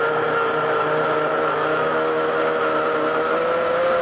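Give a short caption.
A drone's motors and propellers whining steadily, heard close up through its onboard camera.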